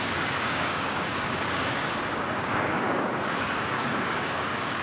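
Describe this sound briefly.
Steady rush of wind over a freefalling skydiver's microphone, swelling and easing slightly as the air hits it.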